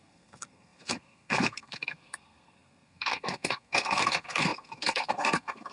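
Handling noise of a figurine being moved by hand: a few sharp clicks at first, then a dense run of clicks and light rattling over the last three seconds.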